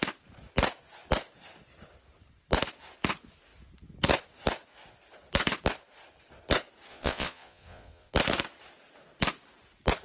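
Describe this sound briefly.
Two 200-gram consumer firework cakes firing together: a fast string of sharp bangs as shots launch and burst.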